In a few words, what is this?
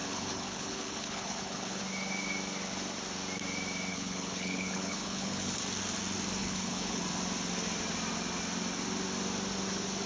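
ambient noise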